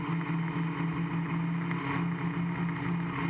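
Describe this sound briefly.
Gaui 500X quadcopter's electric motors and propellers running in flight, a steady buzzing hum of a few pitches with rushing noise, heard from the camera mounted on the frame.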